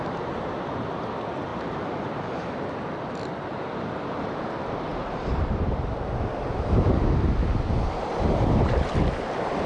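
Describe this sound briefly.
Fast river current rushing over rocks, heard close to the water.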